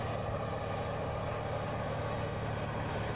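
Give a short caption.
John Deere 8R tractor's diesel engine running steadily under load while pulling a tillage implement through the soil.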